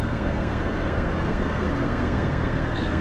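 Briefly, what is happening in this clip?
Steady engine and road noise of a motor scooter riding through heavy city traffic.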